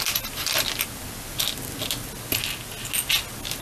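Small plastic building bricks clicking and rattling against each other as they are picked out and handled: a string of faint, sharp, irregular clicks.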